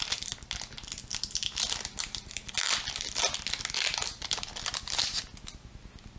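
Yu-Gi-Oh! booster pack wrapper crinkling as it is pulled open by hand, in a run of sharp crackles that stop about two-thirds of the way through.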